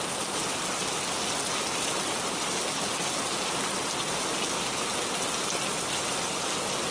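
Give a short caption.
Steady rain falling, an even hiss with a few small drop ticks now and then.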